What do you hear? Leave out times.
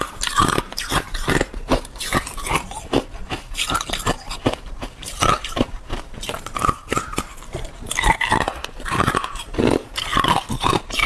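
Hard ice being bitten and chewed right at a clip-on microphone.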